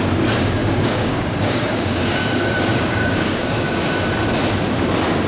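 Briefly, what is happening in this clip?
Freight train of bulk cement tank wagons rolling past at speed: a steady rumble of steel wheels on rail.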